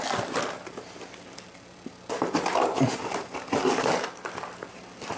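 Foil-lined plastic packaging crinkling and rustling as it is pulled apart and handled, in several bursts with a quieter gap about half a second in.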